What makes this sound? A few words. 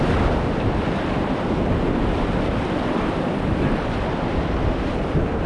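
river rapid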